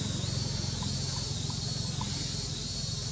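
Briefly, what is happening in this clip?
Outdoor ambience of insects droning steadily at a high pitch, the drone dipping and swelling in a repeating pattern, over a constant low rumble.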